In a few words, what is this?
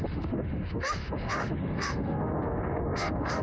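dog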